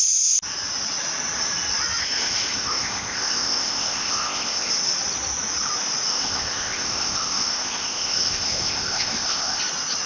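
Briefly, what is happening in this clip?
A steady, high-pitched insect chorus chirring without a break.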